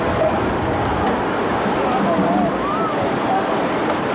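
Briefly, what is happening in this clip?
Crowd in the stands cheering, starting suddenly and holding as a loud, steady din with a few single shouts wavering above it.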